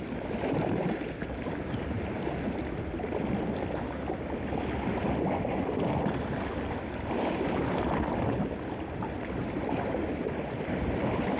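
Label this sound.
sea waves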